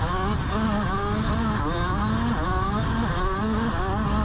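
Motocross bike engine at race pace, its pitch climbing and dropping back several times as the throttle is worked and gears change, with wind rumble on the microphone.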